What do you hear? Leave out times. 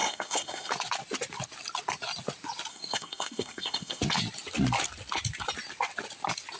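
Mule hooves walking on a dirt track, an uneven run of clopping steps.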